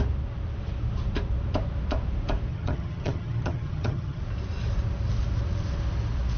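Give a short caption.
Heavy steel cleaver chopping roast meat on a thick wooden chopping block.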